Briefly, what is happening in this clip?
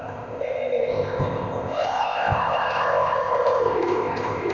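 A handball bouncing on a wooden sports-hall floor, with children's voices shouting through much of it and the whole echoing in the large hall.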